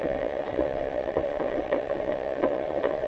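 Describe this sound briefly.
Muffled underwater ambience heard through a GoPro's waterproof housing: a steady dull hum with faint, irregular clicks and ticks scattered through it.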